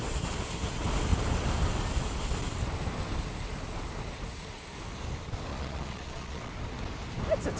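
Wind buffeting the microphone of a handlebar-mounted camera on a moving bicycle, a steady low rumble throughout. A voice starts in the last moment.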